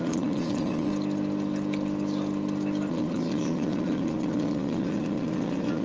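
Steady hum of an aquarium pump running, with a light wash of water noise and a few faint ticks.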